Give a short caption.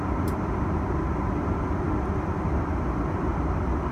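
Steady cabin noise of a Boeing 737-900 airliner in level flight: the even rush of air and engine noise heard from a window seat, holding constant throughout.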